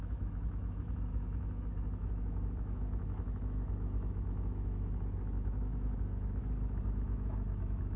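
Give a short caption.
2024 Arctic Cat Catalyst snowmobile's two-stroke engine idling steadily.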